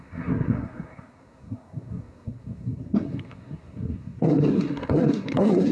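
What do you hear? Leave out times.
Rifle shots from competitors on a long-range target-rifle firing line.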